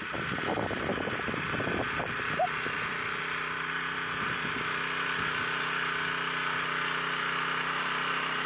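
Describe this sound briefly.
Walk-behind rotary tiller's small engine running steadily under load as it churns garden soil. It grows gradually louder as the tiller comes closer.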